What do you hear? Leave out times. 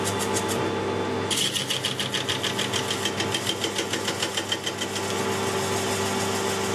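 Metal lathe starting up and running while a chipped tool turns down the outside of a hardened steel bearing ring.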